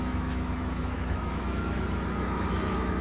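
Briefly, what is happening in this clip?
Westinghouse WGen9500DF dual-fuel generator running steadily on propane, a constant engine hum under light load before the bike chargers start drawing power.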